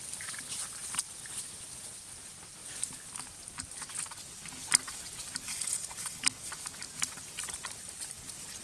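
Long-tailed macaque chewing mango close up: irregular wet smacking and clicking from its mouth, the loudest click about halfway through.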